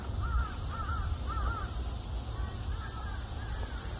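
A bird calling in a quick series of short arched calls, about two a second, clear at first and fainter in the second half, over a steady high-pitched insect drone.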